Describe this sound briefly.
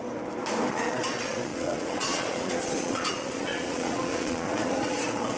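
Omelets sizzling on a steel flat-top griddle.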